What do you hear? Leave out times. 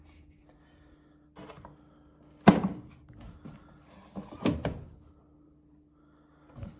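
Plastic detergent dispenser drawer of an LG front-load washer being handled and slid, giving a series of clacks and thunks.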